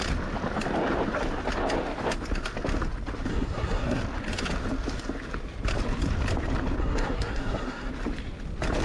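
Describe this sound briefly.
Mountain bike riding down a dirt singletrack: a continuous rush of tyre noise over dirt and dry leaves, full of quick knocks and rattles from the bike hitting roots and rocks. It opens with a brief steady whine.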